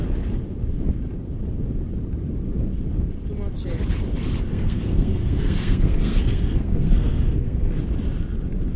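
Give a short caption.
Rushing air buffeting an action camera's microphone during a tandem paraglider flight, a constant low rumble. Short voice-like sounds break through it now and then.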